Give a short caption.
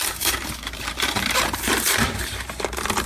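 Cardboard toy packaging being torn and pulled open by hand: tearing and crinkling, broken by several sharp snaps.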